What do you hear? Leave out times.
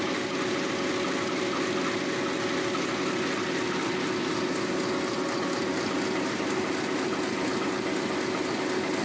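Large Mirrlees Blackstone multi-cylinder diesel engine running steadily with a loud, even low drone.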